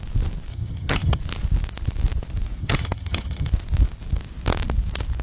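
A steady low rumbling hum, broken by about half a dozen sharp clicks that fall roughly in pairs.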